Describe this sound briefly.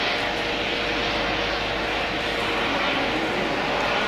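Police helicopter flying: steady, loud engine and rotor noise with a constant whine.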